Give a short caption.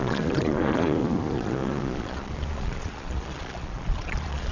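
Seawater sloshing and splashing around a person wading, with wind on the microphone.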